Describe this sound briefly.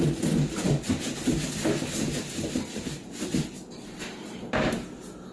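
Chicken chunks being shaken in flour inside a covered plastic container.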